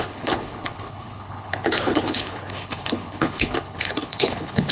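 Scattered light clicks and taps of hand handling: a coiled phone cable and a small plastic inverter remote switch panel being handled while the cable's plug is fitted into the back of the switch.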